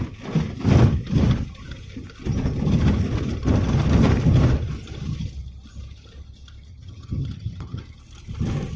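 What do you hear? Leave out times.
Car heard from inside the cabin driving over a broken, potholed and wet road.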